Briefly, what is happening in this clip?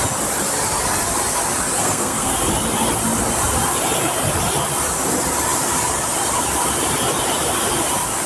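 High-pressure washer jet spraying water onto a car's body panels and glass, a steady hiss of spray, as dried white clay-powder paste is rinsed off the paintwork.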